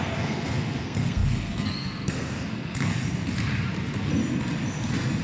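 Basketballs bouncing on a sports-hall floor as children dribble: several thumps at irregular intervals over a steady hall rumble.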